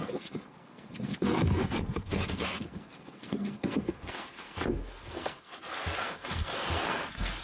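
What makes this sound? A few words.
snow shovel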